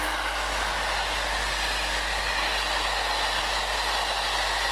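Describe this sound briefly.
Intermodal container train's freight wagons rolling past at speed, a steady rush of wheel-on-rail noise.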